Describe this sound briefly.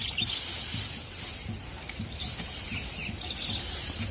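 Dry rice straw rustling and crackling as rice sheaves are handled and beaten against a wooden threshing rack, with a few sharp knocks.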